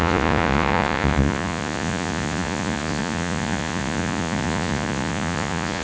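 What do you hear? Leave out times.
Road traffic on a town street.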